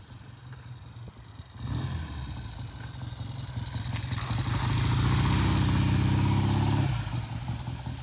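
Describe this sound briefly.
1967 Triumph TR6 650 cc parallel-twin motorcycle engine running under power as the bike rides up toward and past, running well on a test ride.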